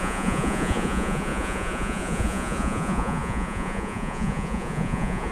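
Steady road noise inside a moving car's cabin: a low, even rumble from the tyres and engine.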